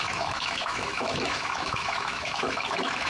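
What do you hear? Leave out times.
Tap water running steadily into a bathtub, with a few light knocks and splashes from a young raccoon playing in the water.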